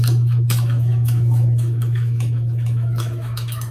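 Eating sounds: irregular small clicks and taps of forks on plates and chewing, over a steady low hum.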